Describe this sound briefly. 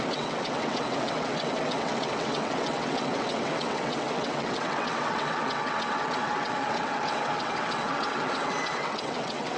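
Shade-net knitting machines running on a factory floor: a steady, fast, even mechanical clatter.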